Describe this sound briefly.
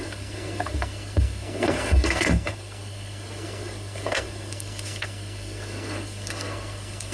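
Parts of a dismantled Makita 9237CB polisher being handled and set down.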